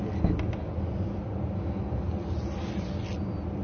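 Steady low background hum, with a brief rustle of faux fur being handled on the table about three seconds in.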